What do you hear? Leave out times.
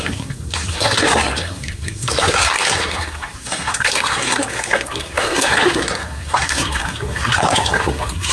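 Legs wading through knee-deep swamp water.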